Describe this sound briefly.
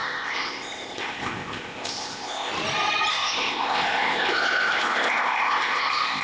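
Basketball game in a gym: a ball bouncing on the hardwood floor and voices calling out around the court.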